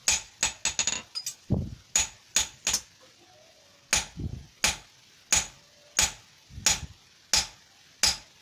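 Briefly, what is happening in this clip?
Hand hammer striking a metal blade laid on a short steel post used as an anvil.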